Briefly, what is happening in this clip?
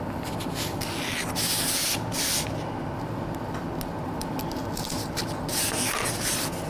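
Scalpel slicing a sheet of Plastazote polyethylene foam along a steel ruler, in a series of short scraping strokes, with pencil scratching on the foam.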